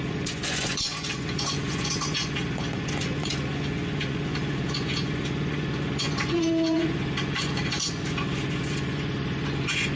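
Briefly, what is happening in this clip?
Steel lifting chain clinking and rattling in irregular bursts as it is handled and looped over a forklift fork, over the steady hum of the forklift's engine idling.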